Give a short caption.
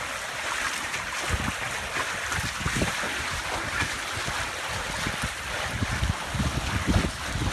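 Wind buffeting the microphone over the rushing hiss of water along the hull of a Corsair 28 trimaran under sail.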